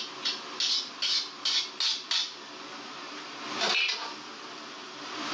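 A spatula scraping food out of an iron wok into a clay pot: about seven quick scrapes in the first two and a half seconds, then one longer scrape about four seconds in.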